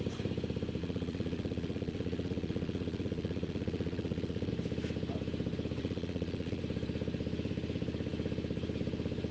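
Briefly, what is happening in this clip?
2013 KTM 250 EXC-F single-cylinder four-stroke engine, freshly rebuilt top end, started for the first time.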